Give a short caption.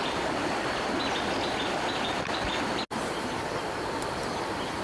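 Birds chirping over a steady high insect drone.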